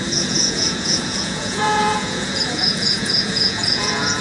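A cricket chirping in short, even pulses, about four a second, which stop for a moment and start again. About one and a half seconds in there is one brief horn toot.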